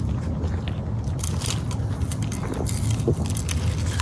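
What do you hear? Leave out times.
Goats close to the microphone making a run of short crunching, crackling clicks, over a steady low rumble.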